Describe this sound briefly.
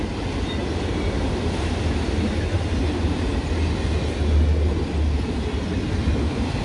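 Freight train cars rolling past, a steady rumble of steel wheels on the rails, with double-stack container cars giving way to enclosed autorack cars.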